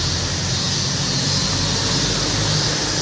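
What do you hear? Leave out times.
Steady, high-pitched droning of cicadas in roadside trees, over a low outdoor rumble.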